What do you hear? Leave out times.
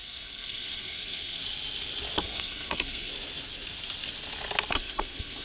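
Small electric motor of a Dapol N gauge M7 tank locomotive whirring steadily and high as it pulls two coaches, its wheels spinning: the light locomotive is slipping under the load.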